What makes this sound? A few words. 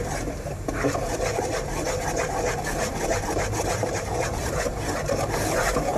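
sizzling caramel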